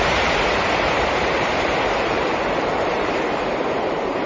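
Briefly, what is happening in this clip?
A steady rushing noise with no tones, fading out slowly.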